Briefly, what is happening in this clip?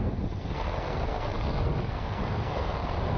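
Heavy rain falling steadily.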